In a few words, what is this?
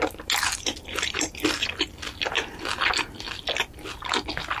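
chewing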